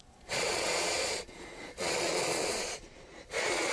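A goose hissing three times, each hiss about a second long with short gaps between.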